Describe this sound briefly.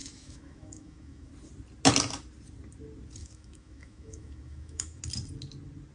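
Small metal and plastic earrings clinking against each other in a pile of jewelry as pieces are picked up and set down.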